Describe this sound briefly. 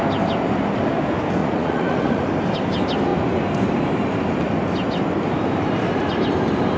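Kawasaki R62 subway train running on an elevated steel viaduct: a steady rumble and rattle of wheels on rail that slowly fades as the train pulls away around a curve.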